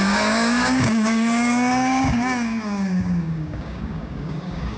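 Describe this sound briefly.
Rally cars at full throttle passing one after another, engines revving up and dropping through gear changes.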